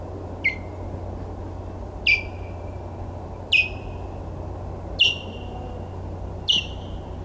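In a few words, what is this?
osprey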